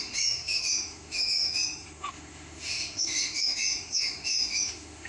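Indian ringneck parrot giving short, repeated chirping calls, several a second, in two runs with a pause of about a second between them.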